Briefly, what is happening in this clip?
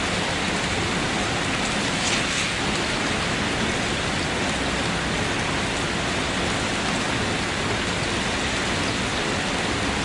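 Heavy rain falling, a steady, even hiss.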